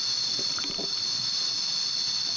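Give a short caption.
Insects droning in a steady high-pitched chorus over a steady rushing noise.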